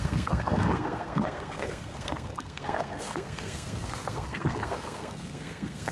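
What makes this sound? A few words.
kayak paddle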